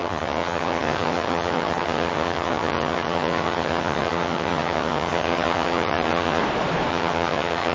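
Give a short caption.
Mountain stream rushing over rocks in a gorge: a steady, even hiss of running water.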